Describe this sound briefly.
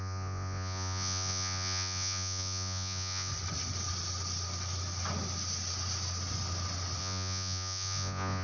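Arc welding.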